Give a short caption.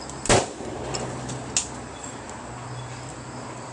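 Wood fire in a steel burn drum crackling.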